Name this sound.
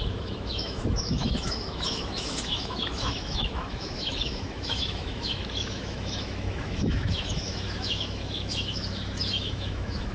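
bird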